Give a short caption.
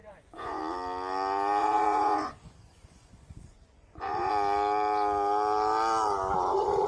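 Dromedary camels calling with long, drawn-out pitched moans.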